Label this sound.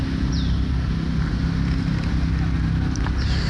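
wind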